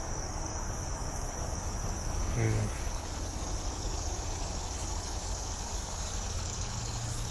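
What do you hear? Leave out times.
Insect chorus on a riverbank: a steady, unbroken high-pitched drone, with a low rumble beneath it.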